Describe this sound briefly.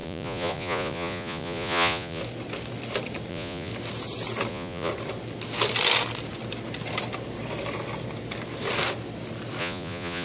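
Hand-worked toy front-end loader scooping crushed gravel and tipping it into a toy haul truck: irregular scraping and crunching of small stones, with rocks clattering into the truck's bed.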